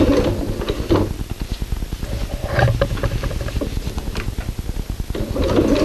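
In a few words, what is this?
sewing machine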